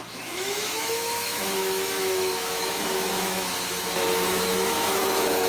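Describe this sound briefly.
Bissell Powerforce Helix Turbo upright vacuum cleaner switched on.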